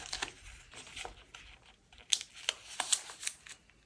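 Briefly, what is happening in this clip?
Sticky index tabs being peeled from their backing sheet and pressed onto a paper diary page: quiet peeling and rustling in a few short spells, with small clicks and taps.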